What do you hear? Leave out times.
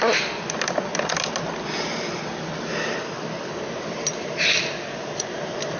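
Small metal clicks and scrapes of a brake pad being handled against a Daelim S300 scooter's front brake caliper and slid into place.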